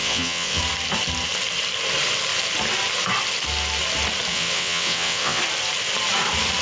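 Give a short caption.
Chopped peppers, onion and tomato frying in hot olive oil in a tall metal pot: a steady sizzling hiss with scattered clicks and soft knocks.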